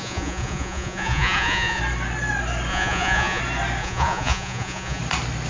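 A rooster crowing once, a drawn-out call lasting about two seconds, over a steady low hum. A couple of sharp clicks follow near the end.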